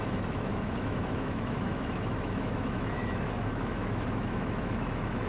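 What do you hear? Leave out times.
Utility bucket truck's engine running steadily, with a few light knocks over it.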